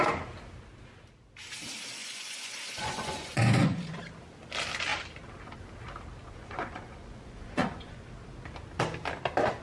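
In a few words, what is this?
water tap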